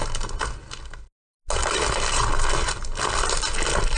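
Plastic shrink-wrap crinkling and tearing as it is peeled off a cardboard trading-card box, a dense crackle of small clicks. The sound cuts out completely for a moment about a second in, then carries on.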